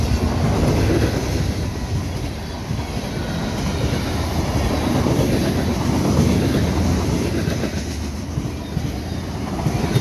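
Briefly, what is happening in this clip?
Norfolk Southern freight train rolling past.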